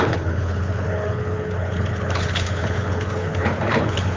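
Heavy wood cracking and splintering in several sharp snaps as a honey locust tree is broken down by a Caterpillar excavator, whose diesel engine runs steadily underneath.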